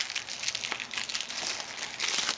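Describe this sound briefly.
Paper leaflets and booklets rustling and crinkling as they are handled and leafed through.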